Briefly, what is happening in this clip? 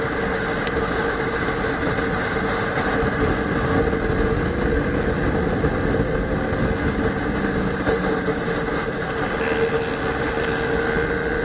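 Kawasaki ER-6n parallel-twin engine running at steady revs under wind rush while riding.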